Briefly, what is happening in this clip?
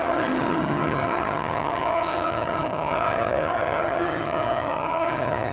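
Basketball bouncing on a hardwood gym floor during live play, amid many overlapping voices from the crowd and benches, echoing in a large gymnasium.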